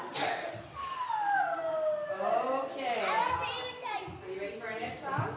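Young children's voices chattering and calling out, overlapping and unclear, with one long drawn-out voice gliding down in pitch about a second in.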